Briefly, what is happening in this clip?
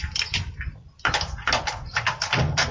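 Hand tools clicking and clattering on metal while the truck's transmission bolts are started and tightened.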